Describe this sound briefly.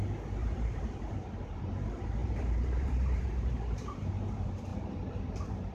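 Scania K310UD double-decker bus running under way, heard on board: its engine drones low, swelling and easing several times as it pulls and backs off, with a few sharp clicks and rattles along the way.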